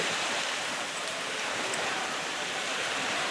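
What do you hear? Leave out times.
Small surf washing onto a sandy beach, mixed with wind buffeting the microphone.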